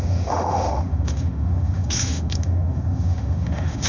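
Steady low hum with a few short soft noises over it.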